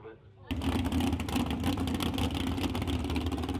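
A muffled voice for about a second, then a sudden cut to a loud mud drag truck's engine running hard, with a rapid crackle through it; it stops abruptly just after the end.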